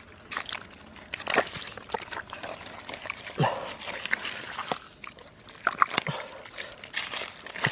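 Bare hands squelching through wet mud and scooping muddy water in a hole, giving irregular wet sucking squelches and sloshes, some dropping in pitch.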